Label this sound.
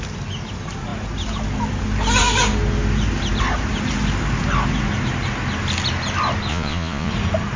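boiling pot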